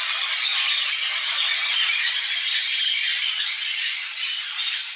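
Yellow-chevroned parakeets chattering: many high-pitched calls overlapping without a break.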